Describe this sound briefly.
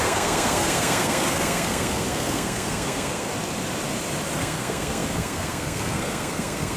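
Rough sea: waves breaking and churning, a steady rush of surf that swells louder several times.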